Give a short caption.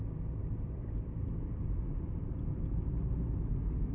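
Car engine and road noise heard from inside the cabin while driving.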